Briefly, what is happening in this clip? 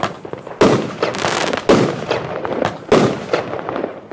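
Triplex Anarchy consumer fireworks battery (cake) firing a string of shots.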